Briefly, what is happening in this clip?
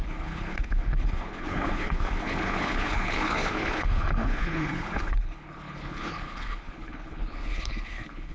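Dirt bike engine running and revving on a ride, its pitch rising and falling, with knocks, clatter and sharp clicks from the bike moving over rough ground.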